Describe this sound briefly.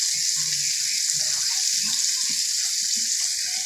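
Flour-dredged food frying in hot oil in a frying pan, a steady sizzle.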